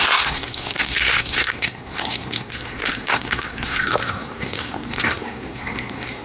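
Dry sticks and leaf litter crackling and rustling as they are handled, in quick irregular bursts that are busiest in the first half and thin out later.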